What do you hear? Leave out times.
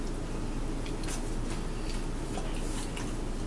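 Pizza being eaten: chewing and scattered small clicks and taps, over a steady low hum.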